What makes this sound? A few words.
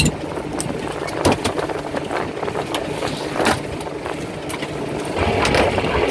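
line hauler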